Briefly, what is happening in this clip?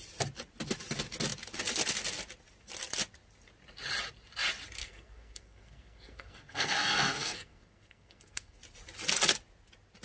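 Incense sticks handled and slid into thin clear plastic bags: intermittent crinkling and rustling of the plastic with brief scrapes of the sticks, in short irregular bursts with quiet gaps between.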